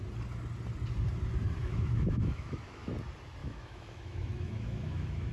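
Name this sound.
traffic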